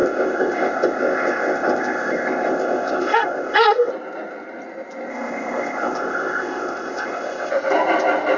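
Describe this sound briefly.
The steampunk pram's steam-engine effect runs with a fast, even chugging.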